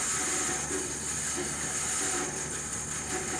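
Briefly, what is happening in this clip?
Floor-standing band saw running and cutting lengthwise along a wooden board: a steady hiss over a motor hum, dipping briefly a few times.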